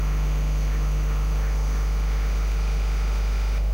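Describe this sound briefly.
Loud, steady electrical hum with a buzzing edge, typical of a degraded analogue TV or tape audio signal, holding one unchanging pitch.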